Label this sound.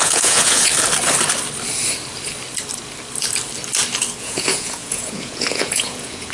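chips chewing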